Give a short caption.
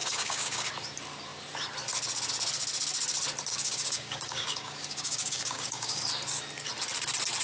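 Hand nail file rasping back and forth across long acrylic nail extensions to shape them.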